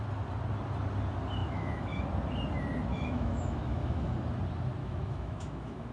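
Steady low outdoor rumble, with a small bird chirping a quick run of short notes between about one and a half and three and a half seconds in.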